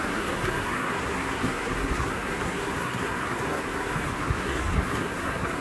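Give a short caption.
Steady rush of running water from a snowmelt stream, with a few faint low thumps on the microphone.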